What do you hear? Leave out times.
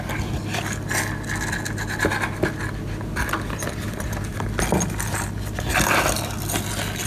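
Hands handling and pressing a red whale-shaped toy: irregular scratching and rubbing.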